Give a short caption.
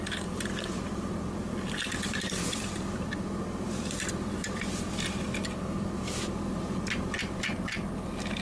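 Light clicks and taps of a Tomica diecast toy car being handled and turned by hand on a hard surface, fingernails and the metal body and wheels knocking lightly.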